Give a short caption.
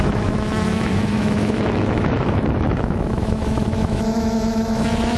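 Multirotor drone's motors and propellers buzzing, a steady hum with overtones over a rush of air noise.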